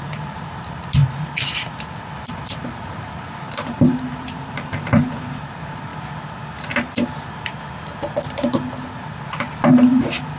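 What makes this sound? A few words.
plastic bricks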